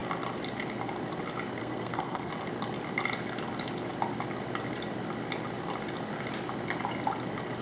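Frigidaire single-serve coffee maker brewing quietly: a soft steady hiss with small scattered pops and drips as hot coffee runs into the mug. The machine makes little noise.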